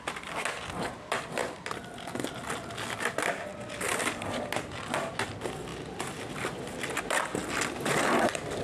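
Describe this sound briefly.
Skateboard on a concrete sidewalk during flatground tricks: wheels rolling over the concrete, with many sharp clacks and slaps of the tail popping and the deck landing, scattered irregularly throughout.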